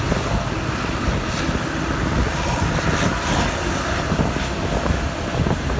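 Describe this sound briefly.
Intercity coach's exhaust and engine running loud and steady as it drives, heard from a vehicle following close behind, mixed with road and wind noise.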